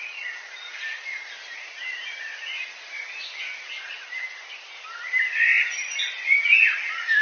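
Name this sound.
bird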